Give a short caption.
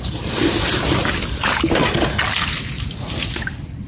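Shallow muddy water in a flooded rice field sloshing and squelching in short, irregular splashes as it is worked through by hand.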